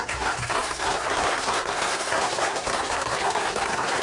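Applause from a small group of people, many hands clapping, beginning abruptly and keeping up a steady dense patter.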